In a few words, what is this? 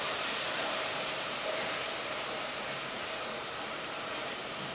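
hiss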